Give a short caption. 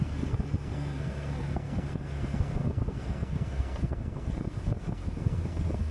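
Boat's outboard motor running steadily underway, with wind buffeting the microphone.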